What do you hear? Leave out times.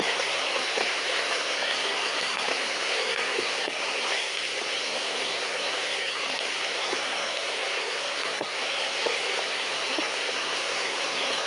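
Steady rain falling on forest foliage, with scattered sharp taps of single drops striking leaves and branches.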